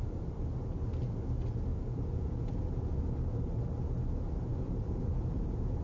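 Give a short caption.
2023 Toyota RAV4 driving: a steady low rumble of tyres and road.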